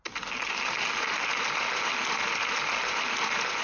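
Applause, many hands clapping densely and evenly, cutting in suddenly just after a request for a round of applause and holding steady at full strength.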